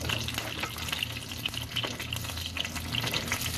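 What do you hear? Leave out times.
Egg sizzling as it fries in a small frying pan, with a metal spoon clicking and scraping against the pan as it is stirred into scrambled egg.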